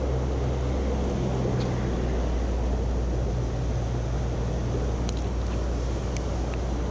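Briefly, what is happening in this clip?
Steady low rumble of traffic on a highway bridge overhead, mixed with the rush of creek water pouring over a low wall, with a few faint clicks late on.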